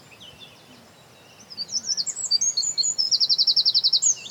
Grange is the largest Neolithic stone circle in Ireland. This recording is on the eastern side of the circle with the microphone facing east. The recording was made under a tree and the loudest bird was sitting above us.